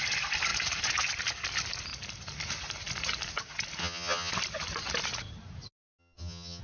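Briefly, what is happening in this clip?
Eggs frying in hot oil in a steel wok over a charcoal stove.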